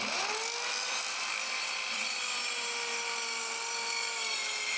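Dovaman MCS01A corded mini circular saw with a 24-tooth blade starting up, its motor whine rising quickly to speed, then cutting through three-quarter-inch plywood with a steady high whine and dense cutting noise.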